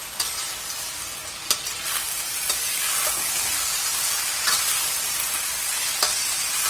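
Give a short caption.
Mung, red lentils and chana dal sizzling in oil in a stainless steel pan as they are fried dry (bhuna), stirred with a metal spatula. A steady hiss runs under frequent clicks and scrapes of metal on the pan, with a few sharper taps standing out.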